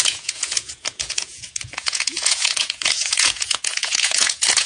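Foil wrapper of a Panini Rookies and Stars football card pack crinkling and tearing as it is pulled open by hand: a dense run of irregular crackles that gets busier in the second half.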